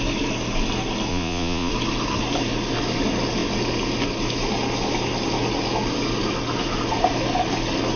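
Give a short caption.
Water running steadily in a bathroom.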